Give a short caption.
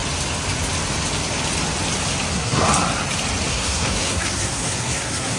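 Heavy hurricane rain pouring steadily.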